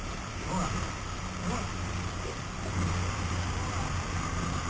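A boat motor humming steadily at low pitch, getting louder about three seconds in.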